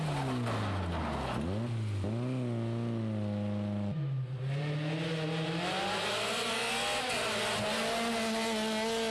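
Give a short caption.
Rally car engines at full throttle on a special stage, several cars one after another: the pitch climbs and falls repeatedly as each car revs up, changes gear and lifts off for corners, with abrupt changes from one car to the next.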